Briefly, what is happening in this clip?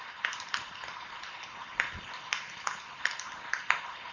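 Wood fire crackling: irregular sharp pops and snaps.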